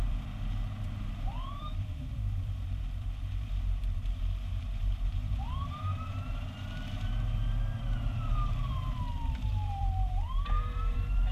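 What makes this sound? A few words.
siren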